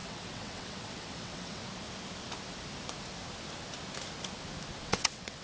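Dry fallen leaves and twigs crackling underfoot in a scatter of sharp clicks through the second half, loudest about four and a half seconds in, over a steady outdoor hiss.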